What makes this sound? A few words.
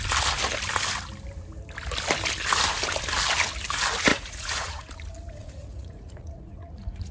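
water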